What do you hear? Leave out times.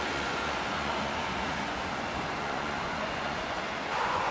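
Road traffic.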